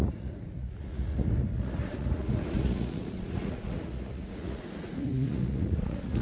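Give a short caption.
Wind buffeting the microphone, with the rushing hiss of sliding fast over snow. Both are loud and steady.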